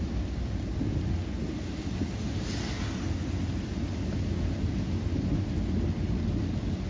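Steady low rumble of a vehicle driving on a rain-soaked road in heavy rain, heard from inside the cabin: road, engine and rain noise together. A brief hiss about two and a half seconds in.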